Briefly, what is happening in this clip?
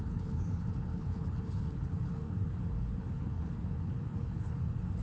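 Cabin noise inside an Airbus A320 airliner on its landing approach: a steady low rumble of engines and airflow.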